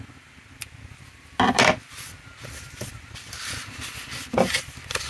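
Scissors and craft materials handled on a tabletop: one sharp clack of the scissors about one and a half seconds in, then soft rustling of paper and lace trim and a couple of light knocks near the end as a plastic glue bottle is picked up.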